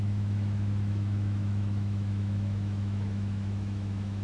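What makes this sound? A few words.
motor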